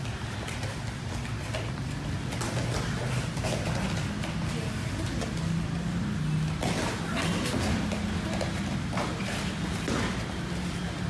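Scattered thuds and slaps of barefoot sparring on foam mats: feet stamping and gloved blows landing. They come more often in the second half, with the loudest thud about ten seconds in, over a steady low hum.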